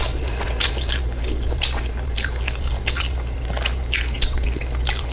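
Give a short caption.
Close-miked chewing and biting of braised pork rib meat, with many short wet mouth clicks and a few longer sucking noises, over a steady low hum.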